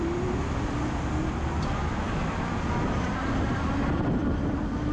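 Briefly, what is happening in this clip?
Electric bike riding noise: wind rushing over the microphone and tyres on the road, with a low hum that wavers slightly in pitch.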